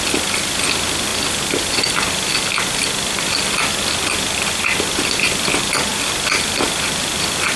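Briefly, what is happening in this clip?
A person biting and chewing a sandwich. The chewing is faint.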